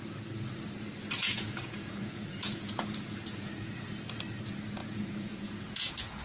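A few sharp clinks of metal utensils against dishes over a steady low hum. The loudest comes about one and a half seconds in, and two come close together near the end.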